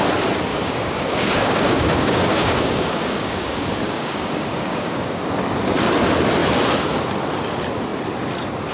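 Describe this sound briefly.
Small Gulf of Mexico waves breaking and washing up the sand.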